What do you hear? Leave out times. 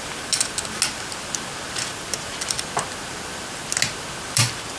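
Pliers bending back the sheet-tin tabs on a Schuco Examico 4001 toy car's chassis: a few small, sharp metal clicks and taps spaced out.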